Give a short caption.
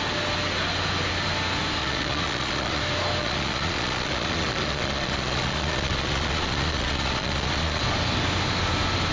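Steady loud drone of mechanical-room machinery, large ventilation fans and boiler plant, with a strong low hum.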